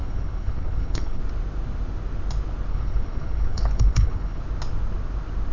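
A handful of separate, sharp clicks from a computer mouse and keyboard being worked, over a faint low background hum.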